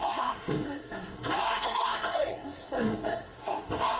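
People laughing in repeated bursts.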